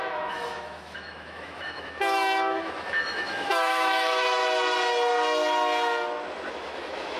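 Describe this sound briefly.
BNSF diesel freight locomotive's horn blowing four blasts, long, long, short, long: the grade-crossing signal, sounded as the train approaches. After the last blast the train passes close, and a string of tank cars rolls by on the rails with a steady, growing noise.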